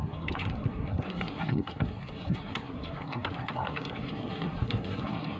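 Wind buffeting the microphone over a steady low rumble, with scattered light clicks and rustles as a nylon trammel net is hauled by hand over the boat's wooden side. A soft low thump comes about one and a half seconds in.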